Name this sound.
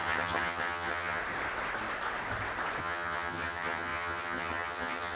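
audience applause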